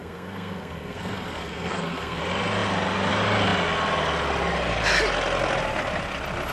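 Mahindra Scorpio SUV's diesel engine pulling uphill on a loose dirt track, growing louder as it approaches and passes close by, with tyre noise on the gravel. A sharp click about five seconds in.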